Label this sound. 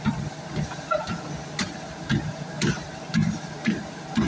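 treadmill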